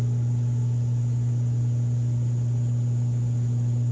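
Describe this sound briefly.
Cabin noise of an ATR turboprop airliner in the climb: a loud, steady propeller drone.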